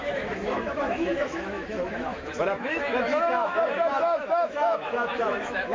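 Photographers' voices calling out and talking over one another in a continuous overlapping jumble, with faint clicks from camera shutters.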